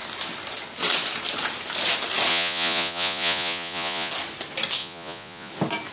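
A plastic instant-noodle packet crinkling in the hand, then a metal spoon knocking against a steel cooking pot about five and a half seconds in.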